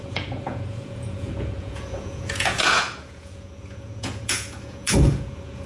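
Aluminium pressure cooker lid being closed and its handles locked: light clicks, then a few loud metal knocks and clanks, the loudest about halfway and near the end.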